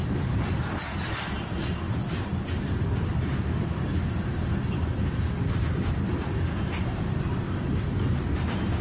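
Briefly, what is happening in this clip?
Loaded covered hopper cars of a grain train rolling past at close range. Wheels on rail make a steady, heavy rumble, with scattered clacks as the wheels cross rail joints.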